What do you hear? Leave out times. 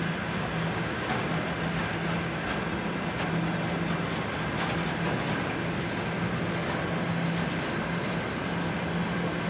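Railway tank cars of a freight train rolling past, their wheels clicking over the rail joints in a continuous, steady rolling noise, with a low hum that comes and goes underneath.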